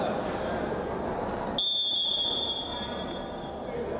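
Indoor arena crowd murmur. Just under two seconds in it cuts abruptly to a single long, high referee's whistle blast, which fades away over about a second.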